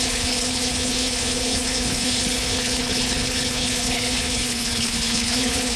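3DR Solo quadcopter's electric motors and propellers running at a steady hover, heard from the GoPro on board: an even hum over a constant hiss of air. The pitch wavers slightly about five seconds in.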